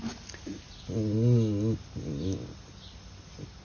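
A dog whinging: one drawn-out, wavering whine about a second in, then a shorter, fainter one just after.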